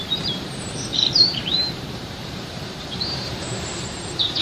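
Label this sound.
bird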